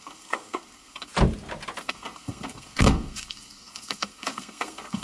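Car door thumps: two dull knocks about a second and a half apart, the second and louder one a door being shut.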